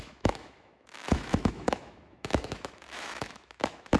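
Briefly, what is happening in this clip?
Consumer aerial fireworks going off.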